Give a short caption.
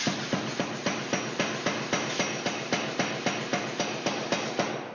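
Blu Max 110 power hammer forging a red-hot steel bar.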